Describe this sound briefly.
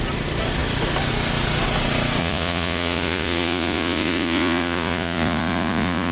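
Steel passenger coaches rolling past at close range: a steady noise of wheels on rail.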